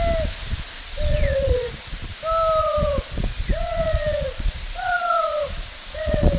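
A person's voice calling out over and over in high, held cries, about one a second, each dropping in pitch at its end, over the steady rush of a waterfall.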